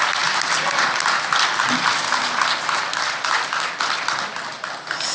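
Audience applauding, a dense patter of hand claps with a few sharp single claps near the start, fading away over the few seconds.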